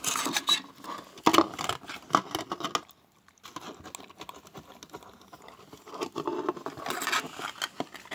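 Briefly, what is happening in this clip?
A dog licking and lapping out a plastic tub, with wet tongue smacks in irregular bursts, while the light plastic tub knocks and scrapes on a wooden floor as it is pushed around.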